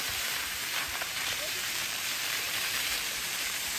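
Fountain jets shooting up and falling into a shallow basin, making a steady splashing hiss of falling water.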